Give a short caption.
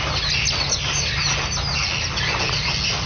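Many small birds chirping continuously in a dense chorus of short, quick calls, over a steady low hum.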